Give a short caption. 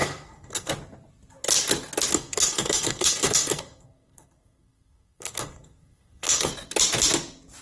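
Oliver No. 5 typewriter being typed on: rapid bursts of clacking keystrokes as its typebars strike the platen, broken by short pauses.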